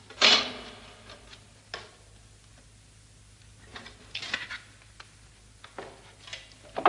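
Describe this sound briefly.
Metal licence plates knocking and clinking against a car's front as they are taken off and fitted by hand. There are several sharp knocks.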